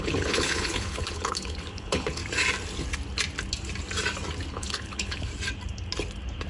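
A black plastic spoon stirring cream into chicken curry in a steel pot, with scattered light knocks and scrapes of the spoon against the pot.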